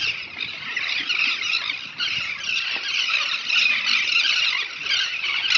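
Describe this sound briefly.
A large colony of elegant terns calling all at once: a dense, unbroken chorus of high, overlapping calls.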